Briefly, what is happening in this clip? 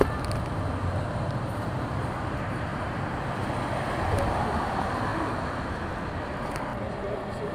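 City street ambience.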